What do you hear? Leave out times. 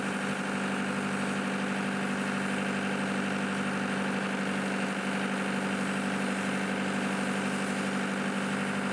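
Wood-Mizer LT70 electric sawmill and the diesel generator powering it running, a steady, unchanging machine hum.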